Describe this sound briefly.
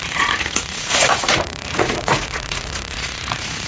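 Sheets of printed silk-finish wrapping paper being lifted off a stack and handled.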